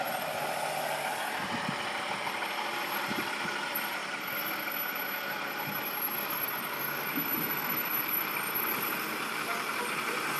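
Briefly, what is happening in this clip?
Semi truck engine running as it drives onto a floating pontoon.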